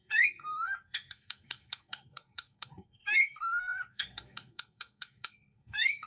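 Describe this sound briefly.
Pet cockatiel singing and whistling.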